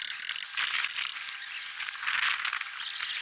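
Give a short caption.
Hand metal snips cutting through the edge of a metal tile roofing sheet.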